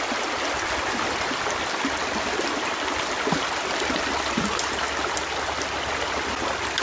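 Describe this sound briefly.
Shallow, rocky creek running steadily.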